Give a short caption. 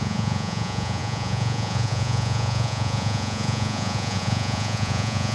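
2023 AGT Industrial H12 mini excavator's small engine running steadily at an even pitch.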